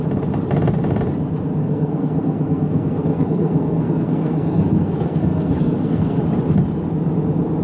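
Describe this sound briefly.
Medium-size diesel route bus heard from inside the cabin while driving: a steady engine hum with road noise and a few short rattles.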